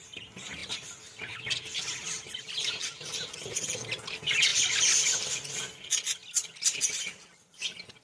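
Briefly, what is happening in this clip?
A group of budgerigars chattering and chirping, with short sharp squawks breaking in now and then.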